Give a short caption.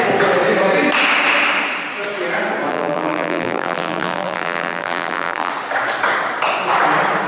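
Table tennis ball knocking back and forth between the bats and the table during rallies, a series of short sharp clicks.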